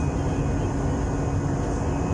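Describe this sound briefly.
Steady engine and airflow noise inside a jet airliner's cabin in flight, with a low hum and a faint high whine.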